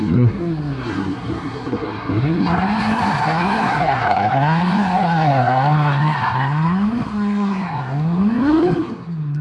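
A drift car's engine revving up and down over and over as the throttle is worked through a slide. Its tyres squeal loudly from about two and a half seconds in until about six and a half seconds in.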